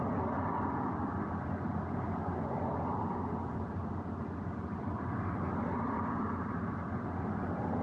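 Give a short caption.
Steady city traffic and idling-car hum picked up by a dashcam in a stopped car, swelling gently a few times as other cars pass.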